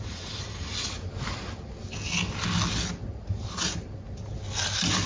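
Small steel trowel scraping and smoothing wet pigmented lime plaster: a series of faint, irregular rasping strokes.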